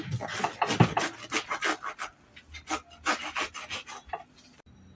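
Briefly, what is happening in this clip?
Serrated knife sawing through a ripe jackfruit's knobbly rind, with repeated rough rasping strokes.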